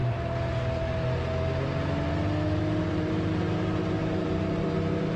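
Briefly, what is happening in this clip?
Can-Am Maverick X3's three-cylinder engine running while the machine drives along a paved road, heard from the driver's seat.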